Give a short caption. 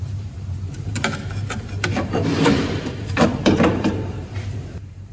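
Metal knocks, clanks and scrapes as a VW Polo Mk5's lower suspension arm is worked free and lowered out of the car.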